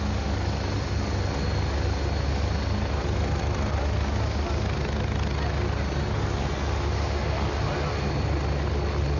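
Helicopter running close by at a steady pitch: a low rotor drone under a thin, high turbine whine.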